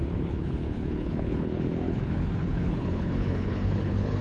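Wind rushing over the microphone of a moving bicycle, with a motor vehicle's engine running close by in the road traffic, a little stronger from about a second in.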